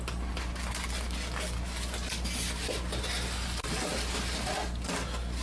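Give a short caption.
Styrofoam and cardboard packing being handled: scattered rustles, taps and light knocks.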